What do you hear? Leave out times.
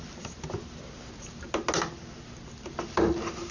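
A few short, sharp clicks and taps from an R. M. Young Wind Monitor's nose cone being screwed by hand onto the sensor body.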